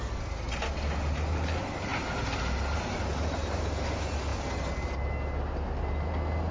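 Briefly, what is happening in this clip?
Heavy diesel machinery working: dump truck and crawler bulldozer engines rumbling steadily, swelling and easing under load, with a few sharp knocks along the way.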